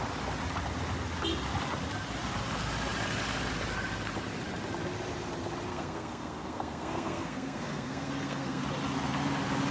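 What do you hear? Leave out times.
Road traffic with a truck engine running.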